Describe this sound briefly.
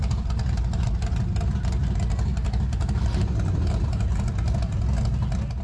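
Large truck engine revving hard under load, with a dense rushing noise over it.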